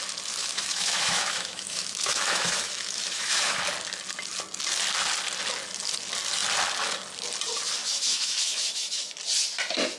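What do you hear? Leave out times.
Disposable plastic glove crinkling and rustling as a hand tosses and squishes dressed acorn jelly salad in a stainless steel bowl, in irregular strokes.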